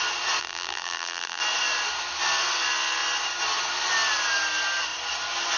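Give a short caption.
A power saw cutting through a green ribbed plastic septic tank riser. The motor's pitch dips and recovers again and again as it works through the cut.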